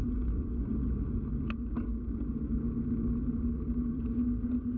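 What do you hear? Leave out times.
Steady low rumble of wind and road noise on an action camera mounted on a vehicle moving along a road.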